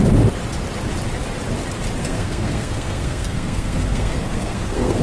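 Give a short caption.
Steady rain falling.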